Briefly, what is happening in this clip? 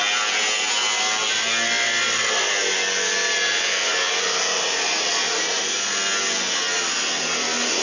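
Abrasive cutoff wheel cutting through the steel floor of a Jeep TJ body tub.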